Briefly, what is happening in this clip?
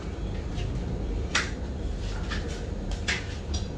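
Fresh banana leaves rustling and crinkling in short, separate bursts as they are handled and pressed down over a cooking pan, over a steady low rumble.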